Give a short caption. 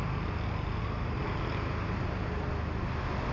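A motorcycle's engine running steadily while riding through town traffic, mixed with road and wind noise.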